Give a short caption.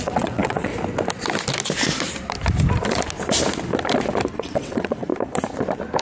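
Hurried footsteps on a concrete floor mixed with rubbing and knocking from a phone handled on the move: a dense, irregular run of clicks and knocks.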